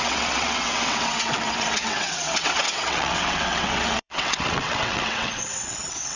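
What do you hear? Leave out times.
Peterbilt garbage truck with an Amrep automated side loader running at the curb, its engine speeding up and settling back again and again as the hydraulic arm lifts, dumps and lowers the carts, with a rising and falling hydraulic whine.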